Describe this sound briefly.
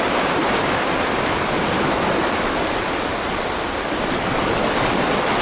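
Rough, choppy waves breaking and washing against a concrete seawall.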